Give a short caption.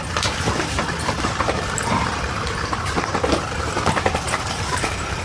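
A dog pushing a spiky plastic giggle-ball toy around on concrete, with scattered clicks and knocks of the toy and paws. Now and then the toy's giggle and the dog's low whining 'talk' come in faintly.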